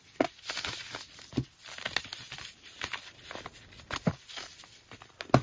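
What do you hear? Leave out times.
Hands crushing and crumbling dried, pressed baking soda slabs: a continuous, irregular run of crisp crunches and crackles, with a few louder, deeper crunches late on.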